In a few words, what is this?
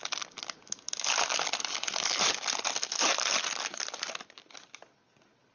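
card pack wrapper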